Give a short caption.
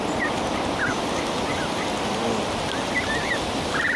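Canada goose goslings peeping: short, high, whistled notes, scattered and repeated.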